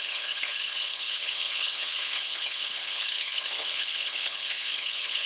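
Tilapia pieces frying in mustard oil in a pot: a steady hissing sizzle with a few faint pops.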